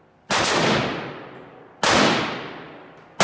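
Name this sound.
rifle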